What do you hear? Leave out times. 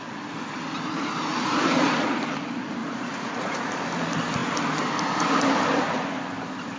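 Vehicles passing on the road.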